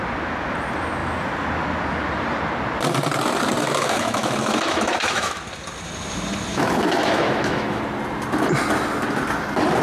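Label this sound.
skateboard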